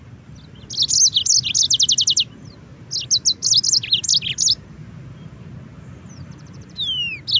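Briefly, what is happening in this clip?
Yellow-fronted canary singing.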